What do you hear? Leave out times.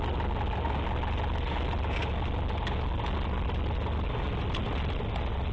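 Single-engine propeller plane's engine running steadily while taxiing, heard from inside the cabin, with a strong low hum.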